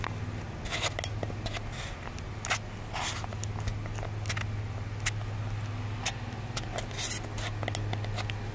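A steady low hum under scattered light clicks and taps from a handheld camera being moved and handled.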